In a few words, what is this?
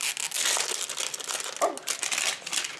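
plastic wrapper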